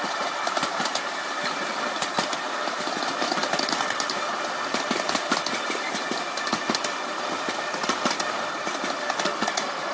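Miniature railway train running along the track: steel wheels clicking and rattling over the rails and joints in an uneven patter, over a steady hum.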